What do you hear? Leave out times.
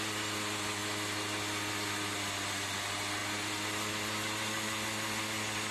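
Simson Star moped's 50 cc two-stroke single-cylinder engine held at high revs during a burnout, with the rear tyre spinning.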